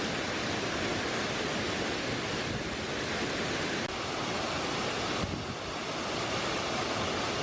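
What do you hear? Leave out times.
Mountain waterfall and white-water stream: a loud, steady rush of falling and tumbling water.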